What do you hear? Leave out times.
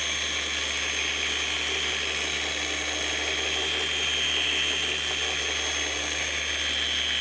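Electric polisher spinning a buffing pad against a plastic headlight lens, its motor running at one steady speed with a high whine.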